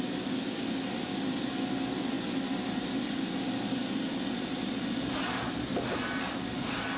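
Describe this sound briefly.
Toyoda CNC horizontal machining center running with a steady, even hum, which the operator finds remarkably quiet and smooth.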